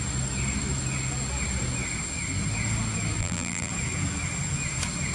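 Outdoor ambience: a steady low hum under a high, short chirp that repeats evenly about twice a second.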